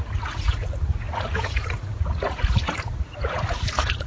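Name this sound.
water splashing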